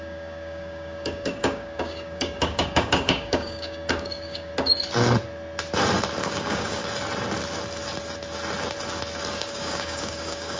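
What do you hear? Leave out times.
Inverter welder humming with two steady tones.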